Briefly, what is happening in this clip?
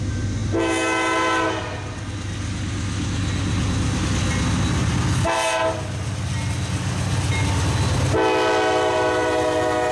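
Freight train of empty tank cars rolling past close by: a steady rumble and clatter of wheels on rail.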